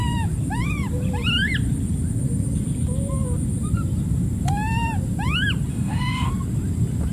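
A baby macaque calling in high squeals, each rising and falling in pitch: three near the start, a few softer short calls, then three more about five seconds in, the calls of an infant crying for a companion. A steady low rumble runs underneath.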